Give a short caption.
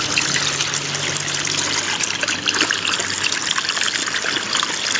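Water spraying steadily from a foot-pedal dog drinking fountain into its steel basin, with a dog lapping at the stream.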